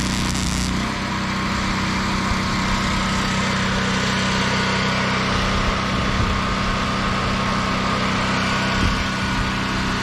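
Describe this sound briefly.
Crackling hiss of a welding arc as a steel pole is welded at its base, over the steady running of a small engine.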